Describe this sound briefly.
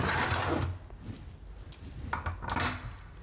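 Old engine timing parts (cam sprocket and chain tensioner) and shop rags being picked up and cleared off a workbench: light metallic clinks and knocks with cloth rustling.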